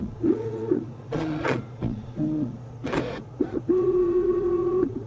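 Bambu Lab H2C 3D printer's stepper motors whining in short stop-start moves, with sharp clicks and knocks between them, as it homes the toolhead at the start of its induction hotend rack setup. The loudest knock comes about two and a half seconds in, followed by a steady whine of about a second near the end.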